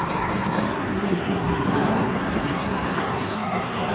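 Songbirds singing: a fast trill of repeated high, downward-sliding notes in the first second, then scattered thin high notes and a few short chirps near the end. A faint steady low hum runs underneath.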